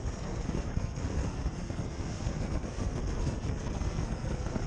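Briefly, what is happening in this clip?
Wind buffeting the microphone of a GoPro Hero Session mounted outside a moving car, over road and tyre noise from driving at speed. The noise is steady and even, heaviest in the low end.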